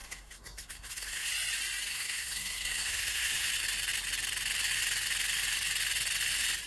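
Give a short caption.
Rattlesnake shaking its rattle in warning.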